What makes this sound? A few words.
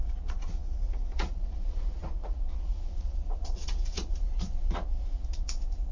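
handling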